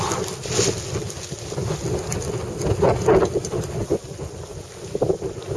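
Wind buffeting a phone's microphone in uneven gusts, loudest about three seconds in.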